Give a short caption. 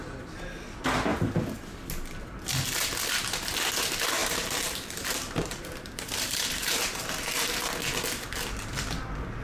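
Foil wrappers of Donruss Optic football card packs crinkling in repeated bursts as the packs are handled and torn open, with short quieter pauses between.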